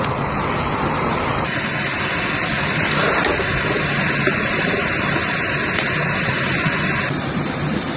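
Steady rushing of river water, with two sharp clicks a few seconds apart.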